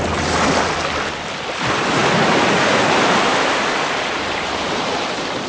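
Ocean surf washing up a sandy beach: the rush of a wave swells about one and a half seconds in, then eases and fades out near the end.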